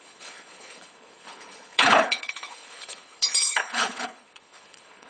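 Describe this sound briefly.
Metal wrench and engine-oil drain plug clattering, with faint handling ticks.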